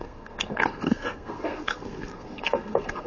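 A person eating a curry-coated bone by mouth: chewing and biting, with wet mouth clicks and a few sharp crunches, the loudest about half a second in and around two and a half seconds in.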